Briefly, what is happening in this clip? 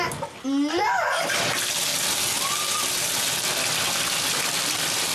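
Water running steadily from a tap into a bathtub.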